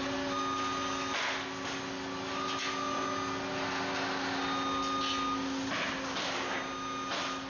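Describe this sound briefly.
Construction crane's engine running steadily as it holds a wooden roof truss.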